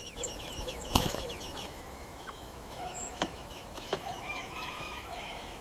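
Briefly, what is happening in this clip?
Common blackbird nestlings begging.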